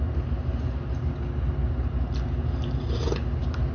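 Close-up eating sounds of people chewing instant noodles: small wet mouth clicks and a short, louder noisy burst about three seconds in, over a steady low hum.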